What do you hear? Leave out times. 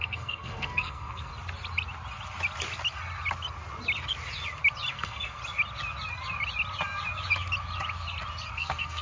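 Chickens clucking, with many short high chirps throughout over a steady high hum.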